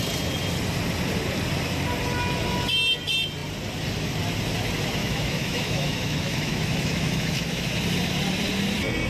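Road traffic noise with a vehicle horn giving two short, high-pitched toots about two and a half seconds in.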